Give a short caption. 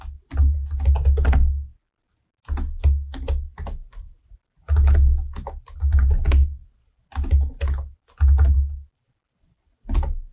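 Typing on a computer keyboard: bursts of quick keystrokes separated by short pauses.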